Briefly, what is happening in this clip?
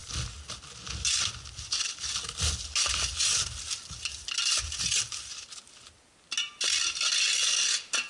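Irregular crunching and scraping in snow from snowshoes tramping and a plastic snow shovel digging.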